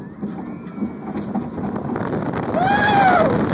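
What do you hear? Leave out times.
Wind rush and rumble of a steel roller coaster train running down its first drop, growing louder as it picks up speed.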